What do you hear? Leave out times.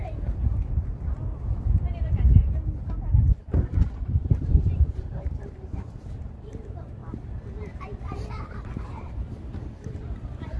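Steady low rumble of wind and handling on a hand-held phone microphone outdoors.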